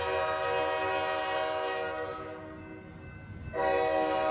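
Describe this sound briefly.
A diesel locomotive's multi-chime air horn blows six blasts, several notes sounding together. The last four go long, long, short, long.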